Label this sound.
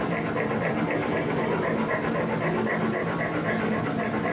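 animal panting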